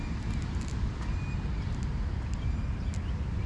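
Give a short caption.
Wind buffeting the microphone as a steady low rumble, with faint bird calls and chirps in the background.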